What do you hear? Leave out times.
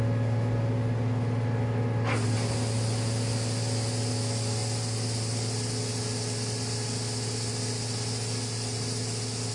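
A combine harvester's engine running with a steady hum.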